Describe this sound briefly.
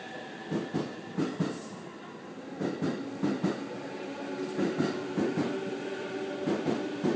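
JR East E233-series electric commuter train pulling out past the platform and picking up speed. Its wheels clack over the rail joints in quick pairs as each bogie passes, over a steady electric whine.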